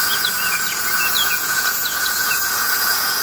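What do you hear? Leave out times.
Small gas soldering torch hissing steadily as its flame heats copper pipe for tin soldering, over a steady insect drone and occasional bird chirps.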